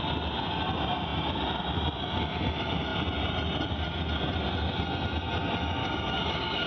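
Loud, steady din of a crowd of spectators in an indoor sports hall, with no single event standing out.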